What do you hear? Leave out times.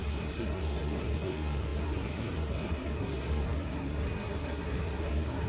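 Passenger ferry's engine running with a deep, steady drone and a thin high whine. A lower engine note slides down and back up a few times as the ferry manoeuvres toward the pier.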